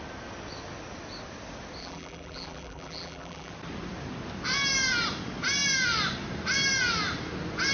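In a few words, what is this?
crow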